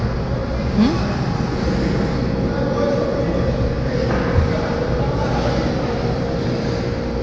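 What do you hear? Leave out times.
Ice hockey game in an indoor rink: a steady hum of the arena with skates and sticks on the ice, a few sharp knocks of play against the boards, and faint voices of spectators.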